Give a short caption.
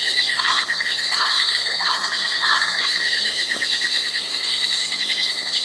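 Insects trilling steadily, with occasional bird chirps.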